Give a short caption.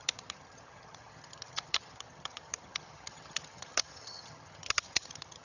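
Wood campfire crackling and popping, with many sharp, irregular pops of varying loudness from the burning logs. Underneath runs a low, steady background rush.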